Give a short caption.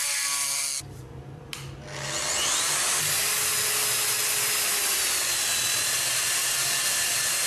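Power tools grinding and polishing the steel head of a rusty hammer to strip the rust.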